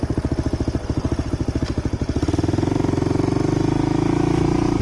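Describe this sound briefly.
Dirt bike engine running with an even, rapid beat, just after being started, as the bike pulls away over gravel.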